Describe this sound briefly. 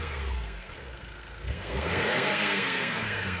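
Daihatsu Atrai Wagon's 660 cc three-cylinder engine idling steadily.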